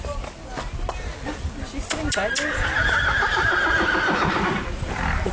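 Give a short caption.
A horse whinnying.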